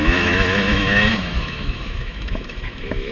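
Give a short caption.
Yamaha YZ two-stroke dirt bike engine heard from the bike itself, revving up and falling off again and again as it is ridden along a dirt trail.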